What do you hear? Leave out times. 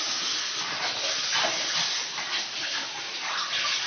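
Tap water running steadily into a sink with a hiss.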